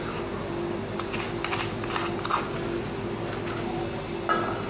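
Scattered light clicks and taps of a small container handled over a steel tray as ingredients are tipped onto flour, over a steady background hum.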